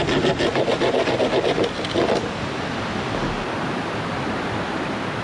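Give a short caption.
Shallow rocky river rushing steadily over stones.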